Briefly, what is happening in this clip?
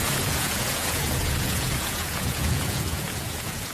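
Heavy rain pouring onto a street and pavement.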